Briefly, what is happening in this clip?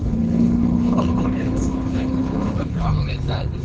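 First-generation Ford GT's supercharged 5.4-litre V8 heard from inside the cabin, under load.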